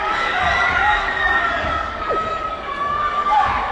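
Indistinct chatter and calls from several people in a large sports hall, with a brief louder call or shout near the end.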